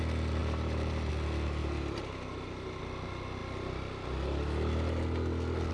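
Motorcycle engine running with a steady low drone; the revs drop about two seconds in and pick up again about two seconds later.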